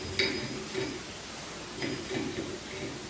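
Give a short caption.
Tabletop model Stirling engine, started by a flick of its flywheel and running.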